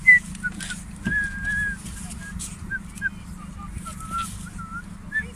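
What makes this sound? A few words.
whistling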